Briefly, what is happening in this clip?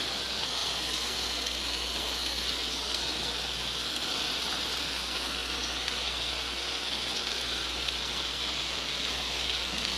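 Wire-fed welding arc on a magnetic welding carriage's torch, a steady sizzling hiss as the carriage runs along the seam.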